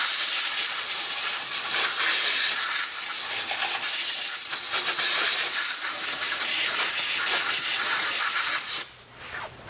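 Aerosol carburetor cleaner spraying through its straw nozzle onto the front differential housing in a long hiss with a few brief dips, stopping about eight and a half seconds in; it is washing leaked gear oil off the housing.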